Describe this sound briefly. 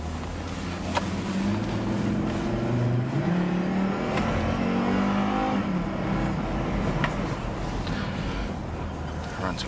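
2008 Hummer H3's 3.7-liter inline-five engine accelerating, heard inside the cabin over steady road and tyre noise.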